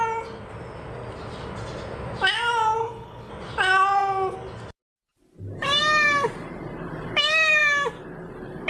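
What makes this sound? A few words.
cat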